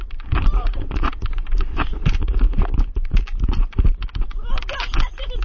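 Running footfalls on grass, with a hand-held action camera jostling and knocking against the runner's hand at every stride and wind buffeting its microphone. Bits of children's voices come through between the thumps.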